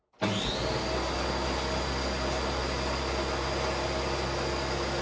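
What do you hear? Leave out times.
Small countertop blender's electric motor running, blending a frozen mix of ice cream, ice and cream soda.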